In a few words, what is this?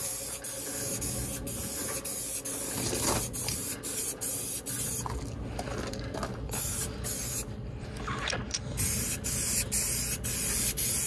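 spray paint can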